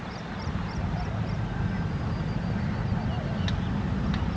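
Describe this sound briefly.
Low rumble of an approaching electric-hauled passenger train, growing steadily louder.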